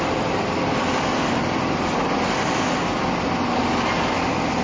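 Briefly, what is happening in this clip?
Richpeace CNC template sewing machine running steadily while it sews a coat collar, a continuous dense mechanical noise of motor and stitching.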